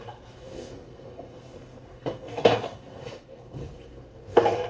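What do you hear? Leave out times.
Wooden kitchen cabinet door and items on the shelf being handled.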